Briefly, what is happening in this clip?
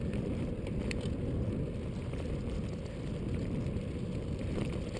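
Wind rushing over the microphone of a moving bicycle, with a steady low rumble of the tyres rolling on asphalt. A few short knocks from the bike break through.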